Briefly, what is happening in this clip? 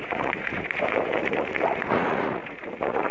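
Wind rushing over a helmet camera's microphone and mountain-bike tyres crunching over loose gravel at speed, with scattered sharp clicks and rattles.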